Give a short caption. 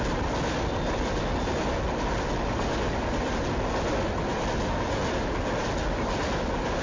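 Multi-tone horn of a WAP-7 electric locomotive sounding two long, loud blasts.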